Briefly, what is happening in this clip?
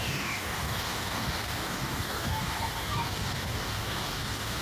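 Steady outdoor ambience dominated by wind rumbling on the microphone.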